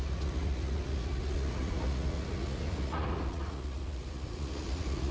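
Bus diesel engines running with a steady low rumble in heavy rain, with a short burst of noise a little past halfway.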